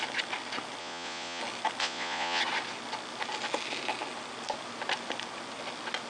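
Fingers and a fingernail picking at a cardboard box's tucked-in flap: scattered small scratches, taps and clicks at uneven intervals, the loudest click near the end.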